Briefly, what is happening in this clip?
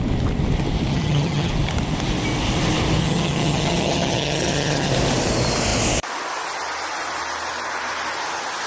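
Heavy wind buffeting the microphone over the rumble of a large four-engine jet on the runway.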